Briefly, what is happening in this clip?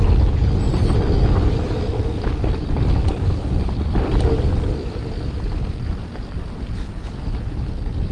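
Mountain bike riding fast downhill on a dirt and gravel trail: wind buffeting the microphone and a steady rumble of tyres on the ground.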